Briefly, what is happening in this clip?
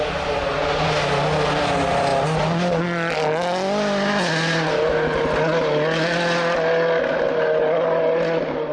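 Ford Fiesta rally car engine running hard at high revs on a snowy gravel stage, with tyre and gravel hiss.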